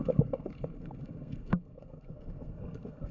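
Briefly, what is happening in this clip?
Underwater sound picked up by a diver's camera while swimming over rocks.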